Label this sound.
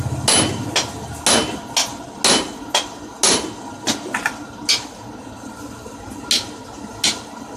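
hammer on anvil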